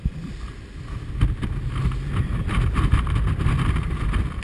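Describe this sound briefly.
Wind buffeting the microphone in gusts over the rush of water past the hull of a J30 sailboat heeled hard, sailing upwind.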